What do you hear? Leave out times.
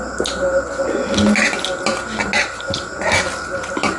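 Close-up eating by hand: chewing with mouth smacks and clicks, and scattered light clicks of fingers and food against steel plates.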